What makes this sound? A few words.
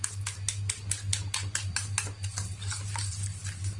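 fork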